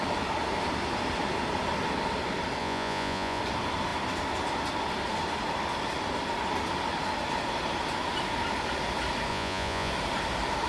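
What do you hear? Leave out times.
A long electric-hauled intermodal freight train of loaded pocket wagons rolling past on a curve.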